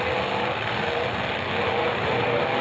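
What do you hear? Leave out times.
Several demolition derby cars' engines running and revving together, a dense mix of engine noise with pitches rising and falling.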